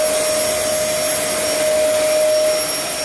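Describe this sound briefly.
Vacuum cleaner motor running with a loud, steady whine over a rushing hiss.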